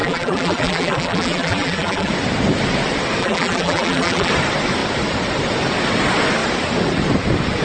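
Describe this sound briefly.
Eyewall winds of a Category 5 hurricane with driving rain.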